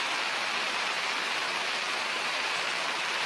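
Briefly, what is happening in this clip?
Heavy rain falling steadily as a dense, even hiss.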